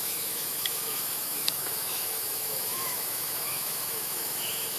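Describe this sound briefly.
Steady high-pitched hiss of outdoor forest ambience, with scattered faint clicks and a couple of short faint chirps.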